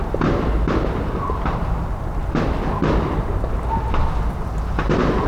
Soundscapes > Urban
Bonfire Night United Kingdom 2025
Ten minutes of fireworks during Bonfire Night on an urban street in the United Kingdom.
bonfire, firecrackers, fawkes, explosion, bang, bangs, field-recording, united, kingdom, boom, huge, night, rockets, fire-works